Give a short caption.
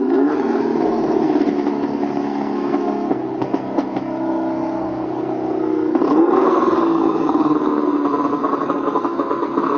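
Drag race car's engine idling and revving repeatedly while being prepared for a run.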